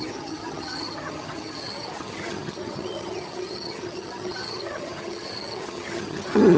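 An insect chirping steadily outdoors, one short high chirp repeated at even intervals a little more than once a second. About six and a half seconds in, a brief, louder sound sweeps downward in pitch.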